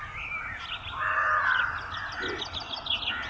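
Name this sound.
birds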